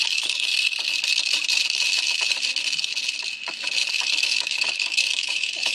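Beads rattling inside the clear spinning roller on a baby's activity-center tray as it is spun rapidly by hand: a continuous fast rattle made of many small clicks.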